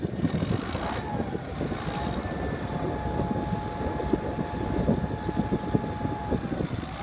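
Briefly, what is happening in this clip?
1970 John Deere 644 wheel loader's 404 cubic inch turbocharged diesel running while the loader arms lift the bucket to full height.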